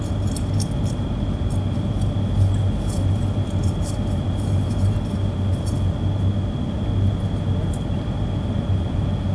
Panepistimioupoli, Voutes, Greece - Ratworks
What you listen is the sound of rats, as they get inside and outside the bushes, in order to eat. They were attracted by maccaroni with cheese. The recorder was placed just beside the bait, and several weird noises can be heard, including a squeak during 3.28, and some chewing later on. A noise reduction filter was applied, and an amplification of the audio. The rats where of the rattus norwegicus species.